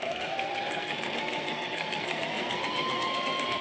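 Electric sewing machine running at speed: a motor whine that climbs slowly in pitch, with a fast, even ticking of the needle stroke. It cuts off suddenly just before the end.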